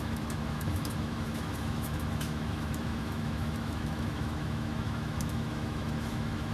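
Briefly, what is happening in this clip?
A steady low motor hum.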